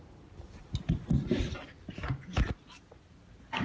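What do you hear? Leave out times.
Scattered clicks and light knocks of a knife and cardboard packaging being handled.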